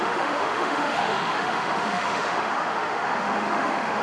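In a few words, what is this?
traffic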